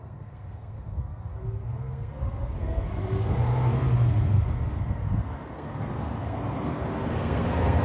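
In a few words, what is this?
pickup truck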